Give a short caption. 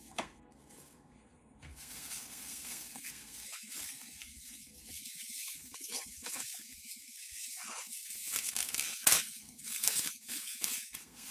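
Thin clear plastic wrapping pulled off a new sewing machine by hand.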